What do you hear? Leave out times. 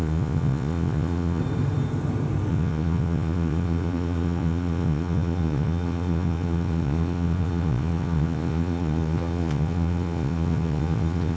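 Steady drone of an ATR 42-600's turboprop engines and propellers, heard inside the passenger cabin, low in pitch with a steady hum.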